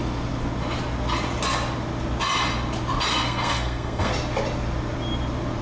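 Kitchen clatter: pots, pans and metal utensils clinking and knocking a handful of times, some strikes ringing briefly, over a steady low hum from the kitchen's ventilation hood.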